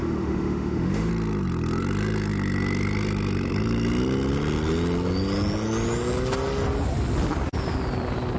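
Turbocharged PT Cruiser's four-cylinder engine accelerating hard, with a thin turbo whine climbing steadily in pitch as the newly fitted turbo kit builds boost. About seven seconds in the throttle is released: the engine note drops and the whine falls away.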